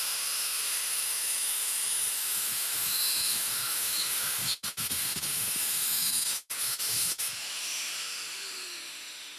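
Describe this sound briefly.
Electric angle grinder running against a thick steel plate, grinding its edges and corners round. The grinding is steady over a constant motor hum.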